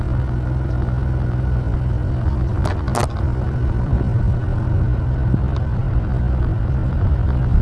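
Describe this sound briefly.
Steady low rumble of a vehicle driving along a paved street: engine and road noise.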